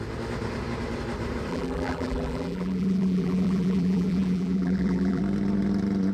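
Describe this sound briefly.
A Porsche 911 GT3 Cup's naturally aspirated flat-six fades in and settles into a steady idle.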